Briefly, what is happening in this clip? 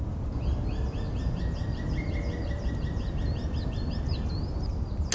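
Dry sticks and kindling clicking and snapping as they are handled, cut with a knife and laid for a campfire.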